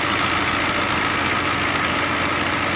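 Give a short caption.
Tractor-driven wheat thresher running steadily, its drum and sieves churning grain and straw.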